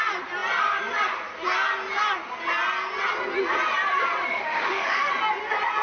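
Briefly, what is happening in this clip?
Crowd of spectators in an indoor swimming pool hall: many overlapping voices chattering and children shouting, a steady din throughout.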